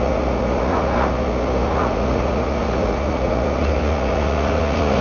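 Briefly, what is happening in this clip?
Onboard sound of a Triumph Explorer motorcycle under way: a steady engine note over wind and road noise.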